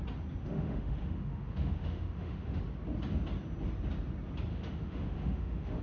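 R46 subway car running at speed, heard from inside the car: a steady low rumble with repeated clicks of the wheels over rail joints, while another train passes close alongside on the next track.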